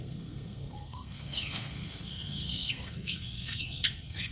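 Macaques squealing: a run of short, high-pitched squeals that glide up and down, starting about a second in and loudest near the end.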